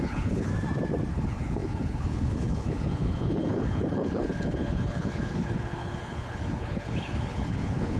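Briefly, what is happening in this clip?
Outdoor city street ambience.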